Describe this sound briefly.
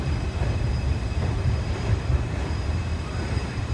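R160B New York subway train rolling along the platform: a steady low rumble of wheels on rail, with a thin high-pitched squeal or whine held through most of it.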